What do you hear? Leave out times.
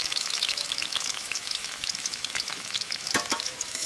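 Chopped onion sizzling in hot cooking oil in a metal wok, stirred with a metal spatula.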